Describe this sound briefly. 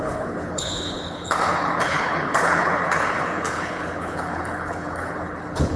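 Table tennis rallies: the ball clicking off the rubber bats and pinging on the Donic table, one quick hit after another in a large hall, with a few heavier thuds among them.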